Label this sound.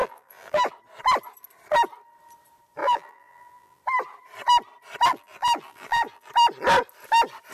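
dog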